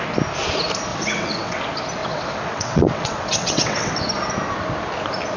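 Small birds chirping and calling, many short high notes and little gliding whistles scattered through, over a faint outdoor background. One dull, low thump stands out about two and a half seconds in.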